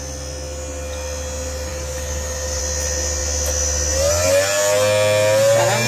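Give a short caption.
RS-785 DC motor spinning a small grinding disc with nothing against it, humming at a steady pitch.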